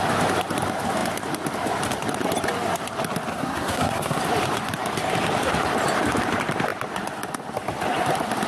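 Miniature ride-on railway cars rolling along the track, the small steel wheels rumbling and clattering steadily over the rails with a dense run of clicks and rattles.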